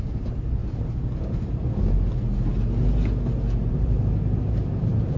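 Inside a semi-truck's cab: the diesel engine drones steadily with road noise and a few light rattles as the truck rolls along a dirt road.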